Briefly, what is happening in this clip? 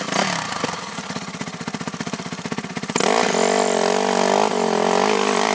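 Honda CRF four-stroke motocross bike pulling away from a practice start.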